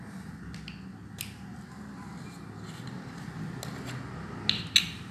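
Metal screw cap of a small glass bottle twisted by hand, giving a few short sharp clicks; the two loudest come close together about five seconds in, over a low steady hum.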